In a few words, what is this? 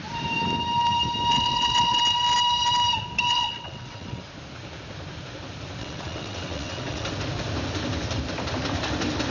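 train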